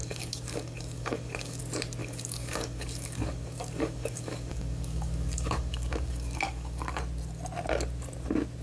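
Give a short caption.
Close-miked chewing and biting of bar chalk: many short, sharp crunches over a steady low hum.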